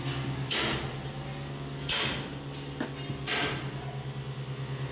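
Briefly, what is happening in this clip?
Steady low machine hum.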